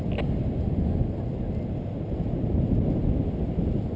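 Wind rushing over the microphone of a camera carried by a paraglider in flight: a steady low rumble, with one brief click about half a second in.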